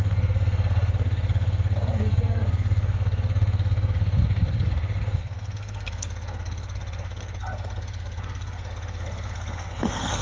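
Small twin-cylinder Wisconsin engine driving a rope tow, running with a steady low drone. About halfway through the drone drops to a much fainter level, and a sharp click comes near the end.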